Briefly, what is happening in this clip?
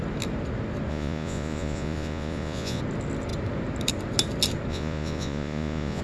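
Light metal clicks and taps of needle-nose pliers and a pick against a valve spring retainer while fitting the valve keepers in a Honda CRF250R cylinder head. The clicks come irregularly, singly and in small clusters, over a steady low hum.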